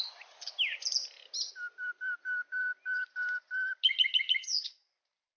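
A songbird singing: a few quick chirps and downward-sliding whistles, then a run of about eight even notes at about four a second, then a fast trill, cut off suddenly about four and a half seconds in.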